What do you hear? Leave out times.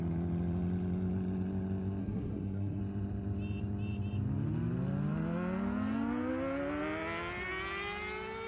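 Car engines in a street race: a steady engine drone.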